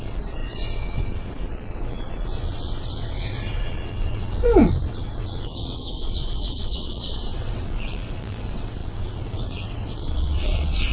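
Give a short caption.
Birds chirping and singing in a continuous outdoor ambience over a steady low hum.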